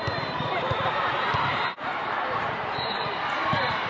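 Busy gymnasium hubbub: many voices talking at once, with scattered dull thuds of volleyballs being hit and bouncing on the court. The sound cuts out briefly about halfway through.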